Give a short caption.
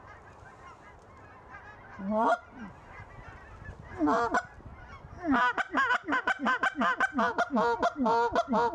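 Canada goose call blown by hand.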